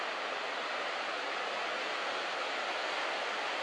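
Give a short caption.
Surf breaking and washing in at a beach break: a steady rush of whitewater, with no single crash standing out.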